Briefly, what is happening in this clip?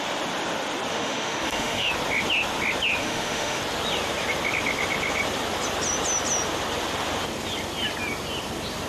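Steady rushing of a forest stream.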